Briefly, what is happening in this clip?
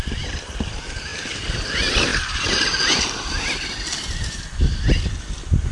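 Losi Rock Rey RC rock racer driving hard over loose dirt.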